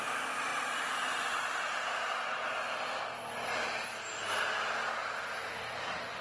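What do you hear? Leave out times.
Toyota Land Cruiser 80's engine revving up under load.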